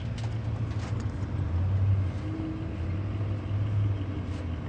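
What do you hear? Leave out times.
A vehicle engine idling steadily with a low hum, and light clinks of metal now and then.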